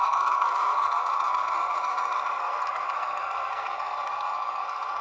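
Simulated diesel engine sound of an SNCF X4700 railcar, played by an ESU LokSound 5 sound decoder through the small speaker of a Jouef HO-scale model, running steadily and slowly fading as the model moves away.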